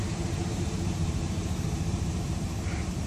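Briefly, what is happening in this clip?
Steady low rumble of a car's engine and tyres at slow speed, heard from inside the car.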